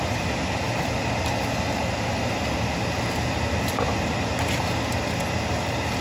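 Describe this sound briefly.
Cabbage and vegetables cooking in an oiled nonstick pan.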